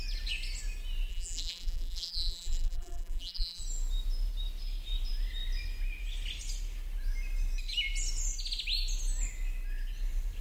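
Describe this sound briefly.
Many small birds chirping and twittering without pause, their short calls overlapping. A low steady hum runs underneath.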